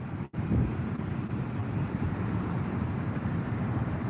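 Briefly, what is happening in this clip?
Wind noise on a phone microphone.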